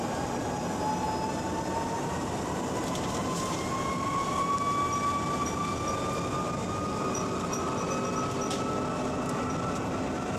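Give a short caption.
Airbus A330-300 heard from inside the cabin over the wing as its Rolls-Royce Trent 700 engines spool up for takeoff.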